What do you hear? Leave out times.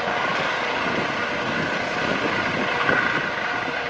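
Airbus Helicopters H155 (Eurocopter EC155 B1) running its two Turbomeca Arriel 2C2 turboshaft engines and rotors, a steady turbine whine over rotor noise.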